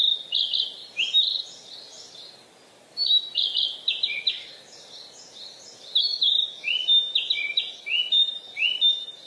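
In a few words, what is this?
songbird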